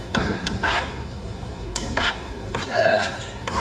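A utensil scraping and clinking against the inside of a pot while sauce is stirred, in a series of short, irregular strokes.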